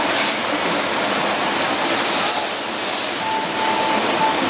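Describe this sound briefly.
Water spraying inside a Dolphin commercial dishwasher during its wash cycle, a steady rushing hiss against the door window.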